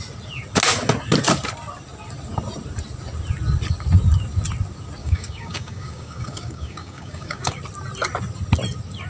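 Small birds chirping in short, scattered calls, with three sharp taps or wing-flaps close together about half a second in.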